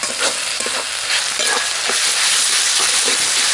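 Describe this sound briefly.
Onions, garlic paste and ginger paste sizzling in hot oil in a metal kadai, with a metal spatula scraping and clinking against the pan as it stirs.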